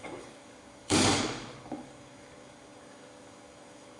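A centre punch striking a marked point on thin aluminium sheet: one sharp metallic crack about a second in that rings briefly, with a faint knock just before it and a small tap just after.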